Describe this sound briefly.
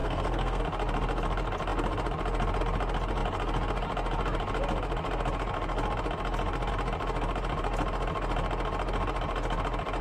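Antique gasoline engine running steadily with a rapid, even beat.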